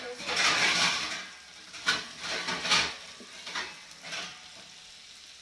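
A metal ladle stirring and scraping okra fry around a metal kadai, heard as a series of scraping strokes over the frying sizzle. The strokes stop about four seconds in, leaving a faint steady sizzle as the okra keeps cooking in its masala.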